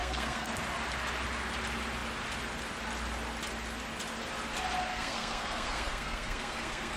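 City street traffic ambience: a steady wash of passing vehicles with a low rumble underneath.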